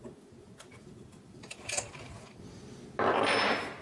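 Light metal clicks and taps from the lathe chuck and its key, then about three seconds in a loud metal-on-metal clatter and scrape lasting under a second as the chuck slides off the mini lathe's spindle.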